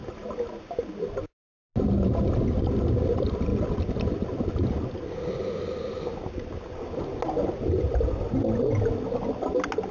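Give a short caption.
Scuba regulator breathing heard underwater through a camera housing.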